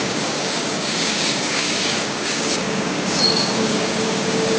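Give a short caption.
Automated sand-core handling machinery in an engine-block foundry running.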